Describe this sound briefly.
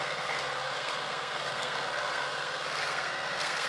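Fiat 640 tractor's diesel engine running steadily under load as it pulls a heavily loaded sugarcane trailer through soft ground, its revs rising and falling.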